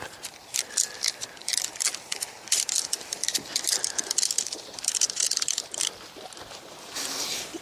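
Camping gear being handled while a tent is taken down and packed: an irregular run of sharp clicks and clacks for several seconds, then a softer rustle near the end.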